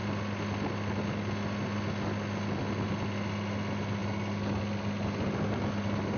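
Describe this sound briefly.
New Holland 3630 Super Plus tractor's diesel engine running at a steady throttle while driving along a road, heard from the driver's seat. A steady, even drone with no change in pace.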